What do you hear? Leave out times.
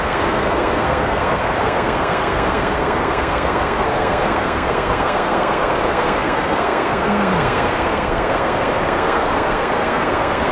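Shallow river water rushing steadily through a rocky riffle around a wading angler's legs.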